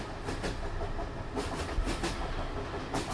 Train leavung from Sofia to the seaside. recorded with zoom h1
Sofia, Bulgaria